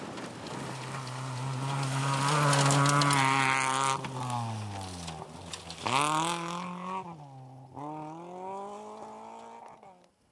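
Rally car engine at full throttle on a gravel stage, its note climbing as the car closes in and dropping as it goes by. It then revs up again in two pulls as it accelerates away, with a spray of flung gravel. The sound cuts off suddenly near the end.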